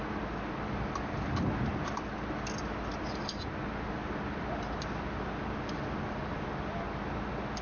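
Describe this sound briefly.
Small, sharp clicks and ticks of a truck headlamp's H4 bulb.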